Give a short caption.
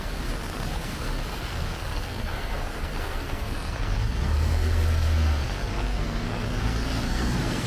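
Rain falling on a wet street.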